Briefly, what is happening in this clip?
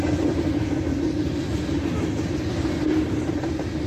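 Freight train rolling past.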